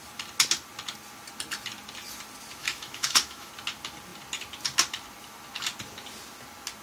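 Typing on a laptop keyboard: quick, irregular key clicks with a few louder taps scattered through.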